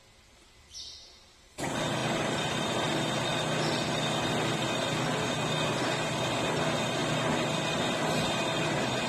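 Metal lathe switched on about two seconds in, its motor and drive then running steadily with a constant hum, after a brief noise about a second in.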